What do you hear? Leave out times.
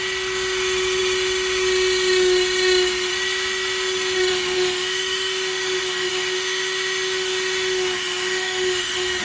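Dremel rotary tool with an engraving bit running at a steady high whine, engraving letters into weathered wood; its loudness swells and eases in spells as the bit cuts.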